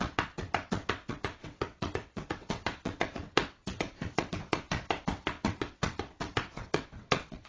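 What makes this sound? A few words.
tapping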